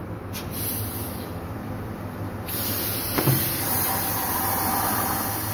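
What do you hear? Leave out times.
Tyre-changer and workshop machinery humming steadily, with a few sharp knocks as the wheel and tyre are handled.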